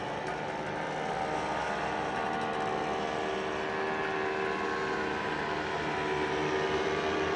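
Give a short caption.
Powered paragliders' paramotors buzzing overhead, the engine-and-propeller note sliding down and back up in pitch as they pass and change throttle.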